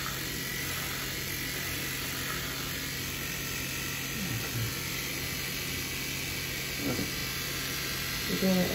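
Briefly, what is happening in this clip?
Electric hair clippers running with a steady, even hum as they trim off a man's beard.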